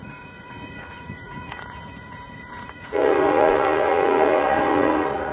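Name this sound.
train horn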